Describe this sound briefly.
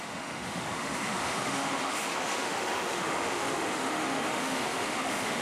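KAI CC 206 diesel-electric locomotive hauling an empty cement freight train of flat wagons past at close range: the diesel engine running and the wheels rolling on the rails.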